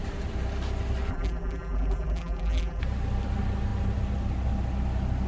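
Steady low motor hum with a faint held tone, and a few light ticks in the first three seconds.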